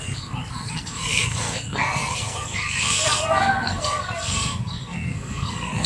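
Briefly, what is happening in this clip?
Soft scraping and pressing of potting soil as marigold cuttings are set into a planter by hand, with animal calls like fowl in the background.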